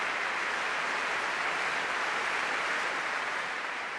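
Concert-hall audience applauding, a steady dense clapping that begins to fade near the end.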